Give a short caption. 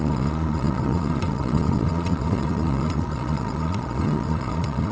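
Wind buffeting the microphone of a handlebar-mounted GoPro Hero 2 on a moving bicycle, mixed with tyre rumble on asphalt.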